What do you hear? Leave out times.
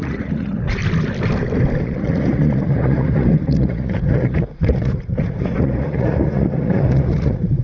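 Steady rush of ocean surf.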